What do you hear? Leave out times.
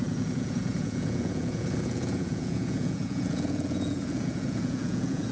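Harley-Davidson motorcycle V-twin engine idling steadily.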